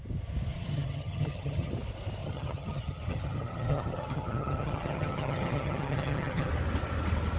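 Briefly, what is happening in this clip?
Heritage passenger train passing close by.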